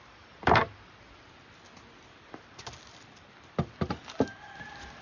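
Sharp knocks and clatters of handled objects: one loud knock about a second in, then a quick cluster of several smaller knocks near four seconds. A faint long call that slowly falls in pitch sounds near the end.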